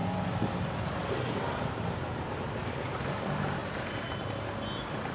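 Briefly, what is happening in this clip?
Steady road traffic: motor vehicles running past, with a low engine hum under the traffic noise.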